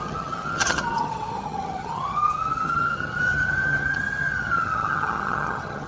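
A siren wailing, its pitch gliding slowly down, back up and down again over several seconds. A camera shutter clicks once about a second in.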